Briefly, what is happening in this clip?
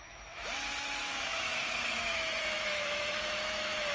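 Electric hand drill boring holes through the underside of a bicycle's metal bottom bracket shell. A short burst comes first.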